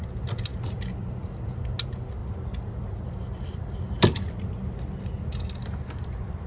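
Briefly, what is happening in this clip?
Hands working electrical wire and hand tools at a switch box: scattered sharp clicks and snips with light metallic jingling of wire and switch hardware.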